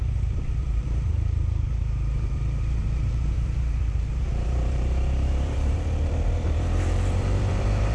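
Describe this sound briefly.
Honda motorcycle engine heard from the rider's seat over heavy wind rumble on the microphone.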